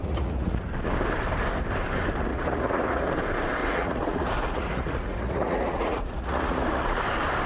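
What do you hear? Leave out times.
Skis carving fast on hard, icy groomed snow: a continuous scraping hiss from the edges that swells and fades with each turn, over a low rumble of wind on the microphone.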